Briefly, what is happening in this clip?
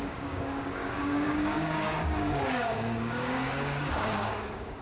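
Mercedes-AMG C43's 3.0-litre V6 through an EH Performance aftermarket exhaust with its valves open.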